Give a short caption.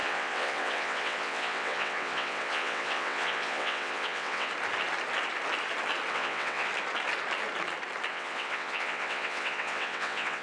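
A large audience applauding steadily and at length in a hall, welcoming a speaker to the podium.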